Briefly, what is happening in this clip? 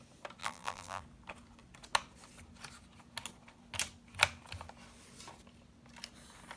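Scattered clicks, taps and light scrapes of fingers handling the plastic body of a Premier PC-664 compact 35mm film camera, with its back door opened and shut, over a faint steady hum.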